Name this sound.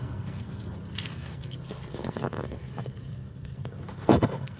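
motor vehicle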